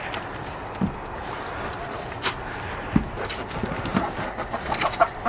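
A hen clucking faintly, with scattered soft knocks and rustles.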